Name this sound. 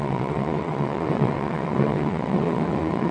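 train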